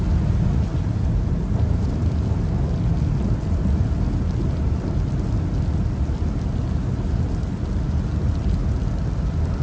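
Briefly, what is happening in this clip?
Steady low rumble of a car driving at highway speed, heard inside the cabin: road and tyre noise.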